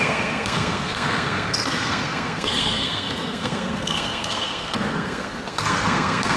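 Basketball bouncing on a gym floor during play, with several short high squeaks of sneakers on the court over the background noise of the game.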